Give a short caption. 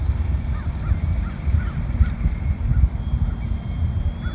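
Wind rumbling on the microphone.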